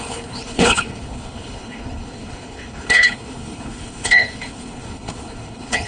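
A handful of short, sharp metallic clinks and knocks at uneven gaps, some with a brief high ring; the loudest is about half a second in.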